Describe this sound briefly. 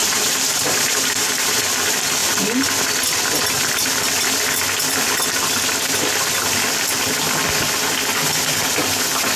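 Breadcrumb-coated potato-and-almond cutlets deep-frying in hot oil in a kadai, just put in: a steady sizzling hiss with frequent small crackles and pops.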